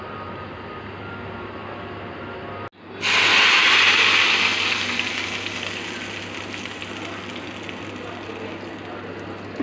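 Cumin seeds sizzling quietly in hot oil for a tarka. Then a loud sizzle starts about three and a half seconds in as the hot tempered oil is poured onto the yogurt, dying away slowly over several seconds.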